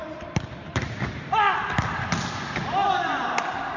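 A futsal ball being kicked and bouncing on a wooden sports-hall floor, a string of sharp knocks, with loud shouts about one and a half seconds in and again near three seconds.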